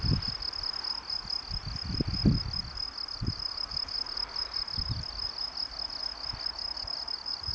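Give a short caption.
Crickets chirping: a continuous high, fast-pulsing trill.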